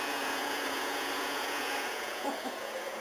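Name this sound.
hair dryer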